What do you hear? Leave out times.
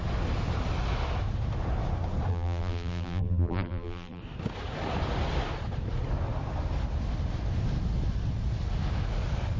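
Heavy wind buffeting an action camera's microphone as a snowboarder rides downhill, mixed with the hiss of the board sliding over the snow.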